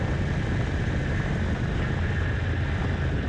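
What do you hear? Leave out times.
1974 Ducati 750GT's air-cooled 90-degree V-twin, with stainless-steel Conti replica exhaust, running on the road with wind rush.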